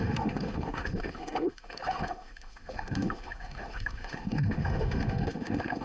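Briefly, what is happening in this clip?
Water heard through an action camera's waterproof housing while it is held under the sea surface.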